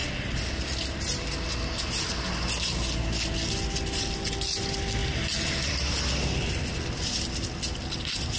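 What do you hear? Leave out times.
Footsteps crunching and scraping through dry fallen leaves in an irregular crackle, over a low hum of distant traffic.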